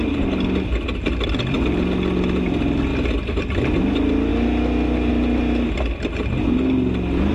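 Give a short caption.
Off-road race truck engine running hard on a dirt course.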